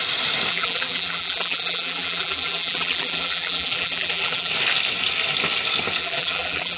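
Hot oil sizzling and crackling in a kadai as fritters deep-fry: a steady, dense hiss that starts suddenly.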